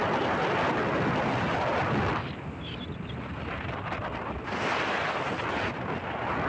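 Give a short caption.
Wind buffeting the microphone while riding along a highway, a loud rushing roar that eases off briefly a few times and comes back.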